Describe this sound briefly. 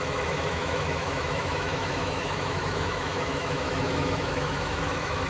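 Handheld hair dryer blowing steadily on the iced-over coil of a split-type air conditioner's indoor unit, melting the thick ice that has frozen the unit up.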